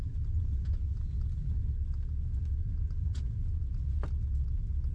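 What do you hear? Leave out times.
Steady low rumble inside a passenger train carriage, with a few faint clicks scattered through it.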